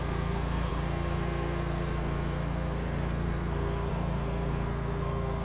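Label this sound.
mower engine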